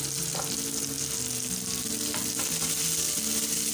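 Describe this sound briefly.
Sliced onions sizzling in hot oil in a non-stick frying pan as they are stirred with a slotted spatula, with a couple of light knocks, while they are sautéed to soften.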